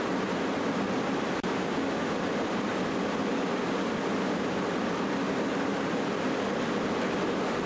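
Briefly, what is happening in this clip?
Steady engine hum of a container ship under way, mixed with the rush of wind and water. It holds at an even level with no breaks.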